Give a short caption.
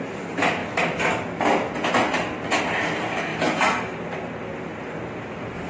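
Metal rack and baking tray of a Hanabishi air fryer oven clinking and scraping as they are handled and slid about inside the open oven.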